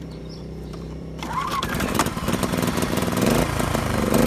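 Small portable inverter generator's petrol engine starting about one and a half seconds in and running up, its carburettor just cleared of rainwater. A second generator keeps up a steady hum underneath.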